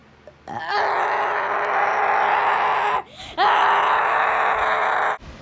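A person's voice making two long, loud, noisy vocal outbursts. The first starts about half a second in and the second follows a short break. Each rises in pitch at its start and then holds steady.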